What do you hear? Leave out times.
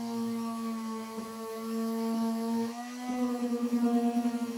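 Electric random orbital sander running steadily against the kayak's plastic deck, sanding it down before primer, with a loud, even whine whose pitch dips slightly now and then.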